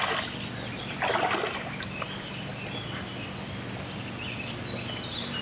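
Water splashing twice, about a second apart, as a person wades in a river. A bird chirps several times in the second half.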